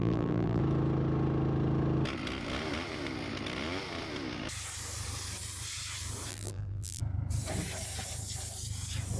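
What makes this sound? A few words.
engine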